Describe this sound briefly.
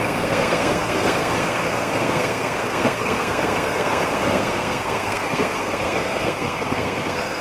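A 30-year-old BMW motorcycle's engine running steadily at cruising speed, with the rush of wind and road noise over it.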